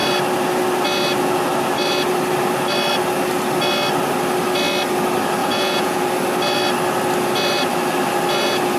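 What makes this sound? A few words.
warning buzzer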